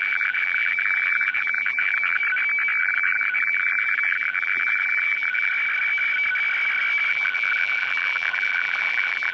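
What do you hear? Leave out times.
Shortwave radiofax (WeFax) signal from Kyodo News heard through a Sony CRF-V21 receiver's speaker: a steady high whistle with a lower buzzing tone beneath, continuous over shortwave hiss. The two tones are the fax's white and black picture levels, the sound of a newspaper page being received and printed line by line.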